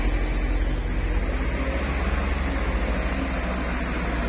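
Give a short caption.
A Mitsubishi Fuso Canter diesel truck, heavily laden with oil palm fruit bunches, labours up a soft, muddy dirt climb.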